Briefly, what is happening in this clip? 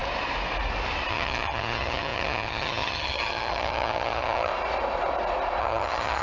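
Class 66 diesel-electric locomotive with its two-stroke EMD V12 engine passing close at the head of a loaded timber train. The long rake of log wagons follows, rumbling and clattering over the rails.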